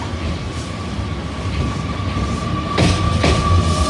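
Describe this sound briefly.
Electric train moving along the platform: a low rumble that builds and fades.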